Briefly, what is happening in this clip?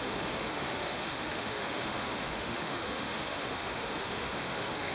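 Steady, loud rush of water pouring up the slope of an indoor sheet-wave surf machine.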